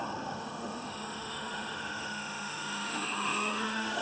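Electric RC Sport Cub model airplane's motor and propeller running on the ground for takeoff, a steady whine that gets louder about three seconds in as the throttle opens.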